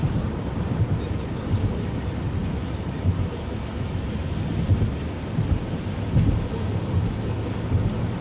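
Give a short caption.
Road noise inside a moving car's cabin on a wet highway: a steady low rumble of tyres and engine with small uneven swells.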